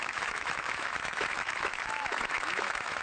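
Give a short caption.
Crowd applauding and cheering.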